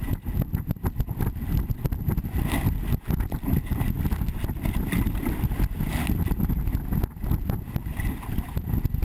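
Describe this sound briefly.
Wind buffeting the microphone of a camera mounted on the deck of a racing sailing dinghy, a loud, low rushing with water hissing past the hull and spray spattering against the camera in frequent sharp hits.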